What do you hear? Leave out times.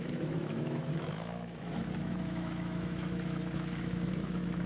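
Off-road 4x4 engines working at low speed through mud, chiefly a Mercedes G-Wagen's, the revs rising and falling again and again as the driver feeds in throttle.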